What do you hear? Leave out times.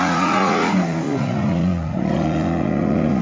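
Lifted Suzuki Samurai trial 4x4's engine revving under load on a dirt climb.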